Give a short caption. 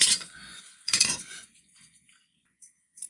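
Plastic guiding tape being handled.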